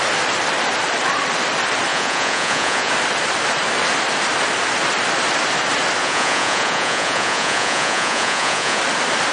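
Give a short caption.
Steady rain falling, an even, unbroken hiss with no single drops or gusts standing out.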